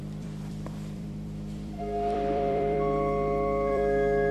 Two recordings made on Sunday July 12th 2015 in the Great Church, or Saint Bavo Church, in Haarlem.
Recorded with a Zoom H2. I could not prepare this recording and create a proper set-up; you might hear some noises in the 2nd piece caused by me moving the mic... but I liked the 2nd piece too much to turn this recording down.